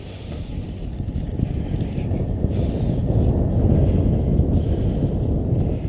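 Wind rushing over the microphone of a bicycle-mounted camera as the bike rolls along, a low rumble that builds about one and a half seconds in and is loudest around the middle.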